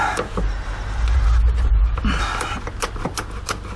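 Light metallic clicks and taps from hands working the parts of a motorcycle's footpeg bracket, with a low rumble for about two seconds in the middle.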